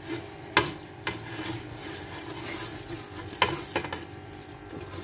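Soaked rice tipped and scraped off a steel plate into a pot of simmering mutton stock, with a few sharp metal clinks against the pot over the faint steady sound of the stock.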